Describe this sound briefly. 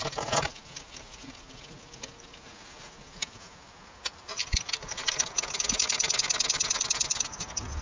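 Hand work on a motorcycle engine's valve cover: scattered clinks, clicks and rattles of metal tools, bolts and plastic wiring connectors being handled.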